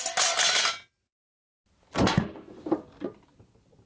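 Metal lid of a tin can clattering and ringing after an icing-sugar dust explosion inside the tin has blown it off. There is a sharp, loud clatter just after the start, then more knocks and clinks about two seconds in that ring briefly and die away.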